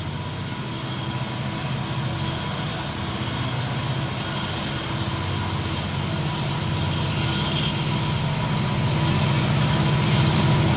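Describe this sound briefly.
Diesel locomotives leading a doublestack freight train on approach, their engine drone growing steadily louder as they near.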